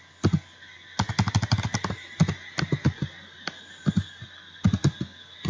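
Typing on a computer keyboard: irregular clicks of keystrokes, with a quick flurry a little over a second in, over a faint steady hum.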